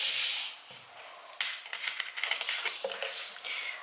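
Carbonation hissing out as the screw cap of a 1.5-litre plastic bottle of fizzy orangeade is twisted open, a strong hiss lasting under a second. It is followed by a click and faint crackling.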